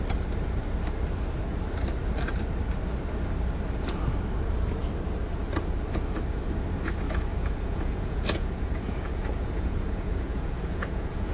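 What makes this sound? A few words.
plastic clips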